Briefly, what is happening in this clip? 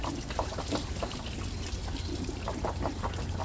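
Water wheel turning, its water steadily pouring and trickling, with many small splashes and drips throughout.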